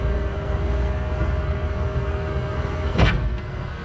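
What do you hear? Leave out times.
Tow truck running with a steady mechanical whine over the engine's rumble, typical of its hydraulics or winch working.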